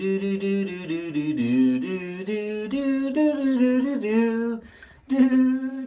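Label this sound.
baby laughter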